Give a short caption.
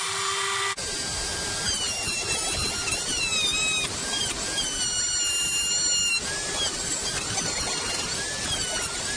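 A few light clicks and taps.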